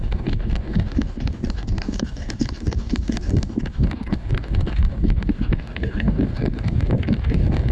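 Quick, irregular taps of footsteps and walking-pole tips on a paved path, over a steady low rumble of wind and handling on the microphone.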